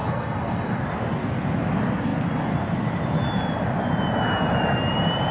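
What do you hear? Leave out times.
F-16 fighter jet engine running hard on the takeoff roll, a loud jet noise with a turbine whine that wanders in pitch.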